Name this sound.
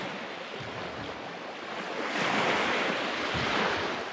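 sea waves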